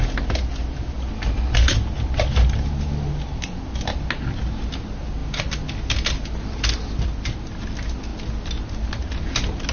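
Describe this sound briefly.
Light, irregular clicks and knocks of plastic and metal fuser-unit parts being handled and fitted together by hand.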